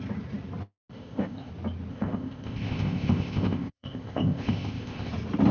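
Safari truck driving along, its engine running low and steady under small rattles and knocks from the vehicle; the sound cuts out completely twice for a moment.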